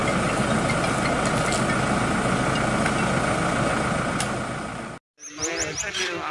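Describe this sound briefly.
A vehicle engine idles steadily, a deep rumble under a faint high hum.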